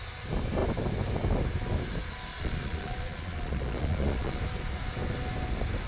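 Caterpillar hydraulic excavator's diesel engine running under load as its bucket tips a load of dirt into a steel dump-truck bed, a rattling rumble of soil falling from about half a second in.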